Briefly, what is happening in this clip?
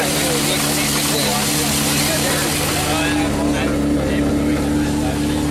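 Sports car engine running at low revs in slow street traffic.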